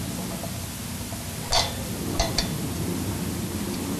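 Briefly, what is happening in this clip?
Steel rocker arms and push rods clicking against each other and the rocker shaft as they are aligned and seated by hand on an AeroVee cylinder head. There are five light metallic clicks.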